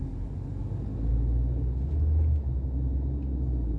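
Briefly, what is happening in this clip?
A vehicle travelling along a road.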